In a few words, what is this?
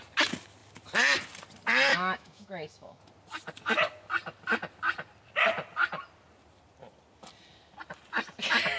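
duck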